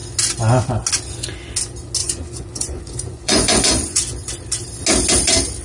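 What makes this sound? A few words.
whisk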